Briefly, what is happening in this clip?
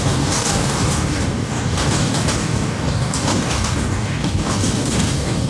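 Freight train cars rolling past close by: a steady rumble of steel wheels on rail, with a repeating clickety-clack as the wheelsets cross rail joints.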